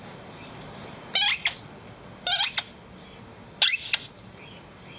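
A dog chewing a rubber squeaky toy ball, making it squeak three times about a second apart. Each squeak is a short, sharply rising squeal.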